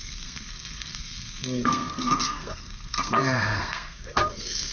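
Meat sizzling on a hot stone slab, a steady hiss. From about one and a half seconds in, a person's voice comes and goes over it.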